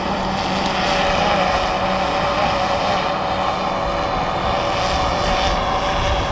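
Small quadcopter drone hovering, its propellers giving a steady, high-pitched buzz that swells slightly twice.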